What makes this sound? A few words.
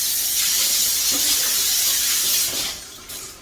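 faucet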